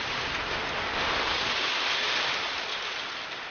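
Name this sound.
building demolition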